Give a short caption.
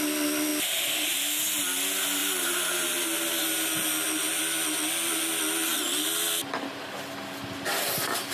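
Cordless drill with a Forstner bit boring into hardwood.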